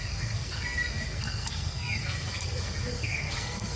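Forest ambience: a steady high insect drone, with about three short chirping calls, some sliding slightly downward, over a low rumble.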